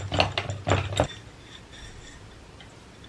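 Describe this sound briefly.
Plastic packaging wrap crinkling and rustling as floor-lamp parts are unwrapped by hand, with scattered light knocks and clicks.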